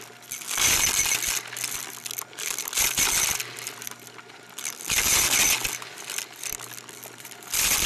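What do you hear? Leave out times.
Shark Navigator upright vacuum running and sucking up crunchy debris: a steady motor hum under a constant stream of clicks and rattles.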